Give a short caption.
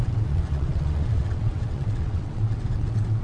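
Engine and road rumble heard from inside a moving vehicle on wet roads, low and steady, swelling louder a few times.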